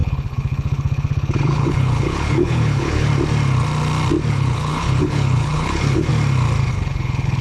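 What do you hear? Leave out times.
Honda TMX 155's single-cylinder four-stroke engine running through an aftermarket Takasago muffler while the bike is ridden, its exhaust note rising and falling with the throttle.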